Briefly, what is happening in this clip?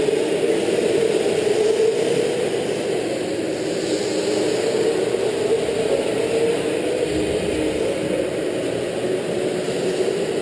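Electric go-kart motor whining as the kart drives, its pitch rising and falling with speed through the laps.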